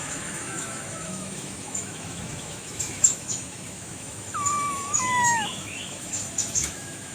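Small birds chirping in short, high peeps scattered throughout, with one clear pitched call about a second long around the middle that drops in pitch at its end.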